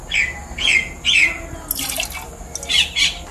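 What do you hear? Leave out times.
Water poured from a small steel cup into a large aluminium pot of vegetables, splashing into the liquid in short bursts.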